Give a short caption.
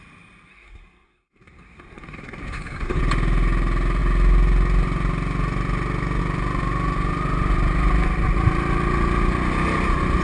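Indoor go-kart engine running as the kart drives around the track, its pitch wavering up and down with the throttle, with low rumbling and knocks from the kart and wind on the mount.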